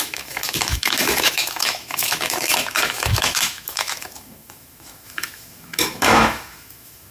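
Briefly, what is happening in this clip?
Thin plastic seal on a tub being cut with a serrated knife and peeled back: irregular crinkling, crackling, tapping and tearing of plastic.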